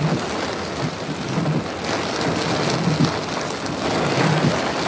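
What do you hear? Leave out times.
Steady heavy rush of wind-driven squall rain and wind.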